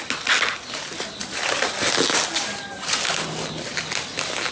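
Plastic parcel wrapping crinkling and rustling as it is pulled open by hand, in irregular crackles, the loudest a little over two seconds in.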